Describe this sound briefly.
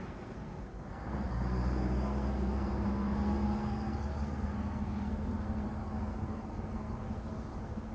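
Vintage diesel bus engine running steadily.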